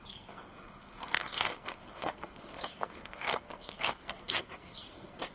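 Crunching and chewing of a mouthful of boiled pork offal (ไส้ตัน) wrapped with fresh greens. A run of crisp crunches starts about a second in, and the loudest bites come near the middle.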